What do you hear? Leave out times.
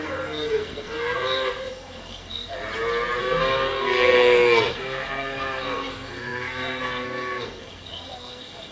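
Dairy cows mooing.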